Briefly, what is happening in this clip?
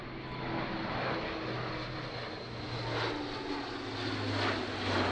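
Airbus A400M's four turboprop engines droning as the aircraft flies past. The sound grows louder toward the later part, with its pitch sliding slowly down as it passes.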